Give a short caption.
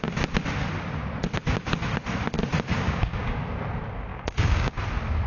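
Daytime fireworks display: a continuous rapid barrage of aerial shell bursts and cracks.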